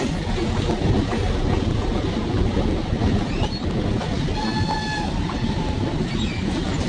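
Steam locomotive running at speed, heard close to its running gear: a steady hiss of escaping steam over the clatter of wheels on the rails. A brief faint high tone comes about four seconds in, and a sharp click near the end.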